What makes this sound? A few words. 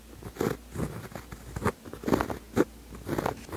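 pen writing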